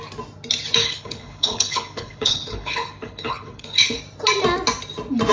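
Metal fork scraping and clinking against a ceramic bowl as mashed banana is pushed out into a stainless steel mixing bowl: a run of irregular sharp clinks, several a second.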